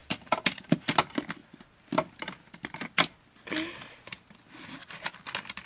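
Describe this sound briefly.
Plastic toy truck being pushed by hand through a plastic Hot Wheels playset: irregular small clicks and clacks of plastic on plastic, in clusters.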